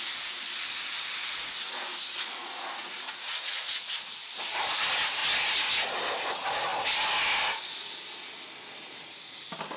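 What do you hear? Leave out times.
Compressed-air blow gun blasting in two long, loud hisses.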